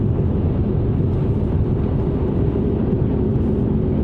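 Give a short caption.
Mercedes-Benz Actros truck's diesel engine running under way, heard from the cab.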